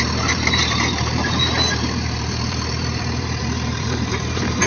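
FINE FM38 mini excavator's diesel engine idling steadily, with a few light clicks and rattles over it.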